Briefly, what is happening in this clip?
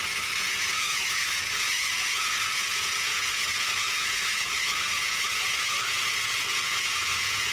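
Rain falling on a tent roof: a steady hiss with faint scattered ticks.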